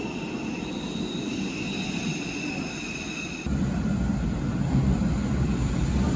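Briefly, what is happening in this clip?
Cologne light rail train entering an underground station.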